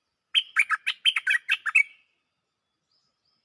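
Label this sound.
bulbul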